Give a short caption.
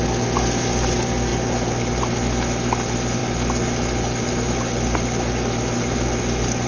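Aquarium pump running with a steady hum, and water bubbling with faint crackling and a few small clicks.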